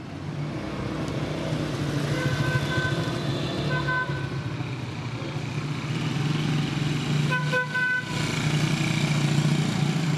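Small motorcycle engines running as motorcycles ride past close by, growing louder near the end. A vehicle horn toots briefly three times, about two and a half, four and seven and a half seconds in.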